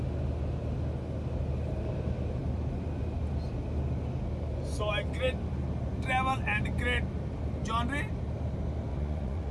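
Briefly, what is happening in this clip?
Steady low engine drone and tyre noise inside the cab of a tractor-trailer cruising at highway speed.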